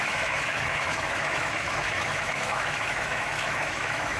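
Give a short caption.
Marinated boneless chicken pieces frying in hot oil in a pan: a steady sizzling hiss, with a few faint clicks as a slotted spoon lifts the golden pieces out.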